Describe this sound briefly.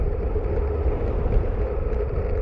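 Wind and road noise on a bike-mounted camera's microphone while riding: a steady, loud rumble with a constant hum.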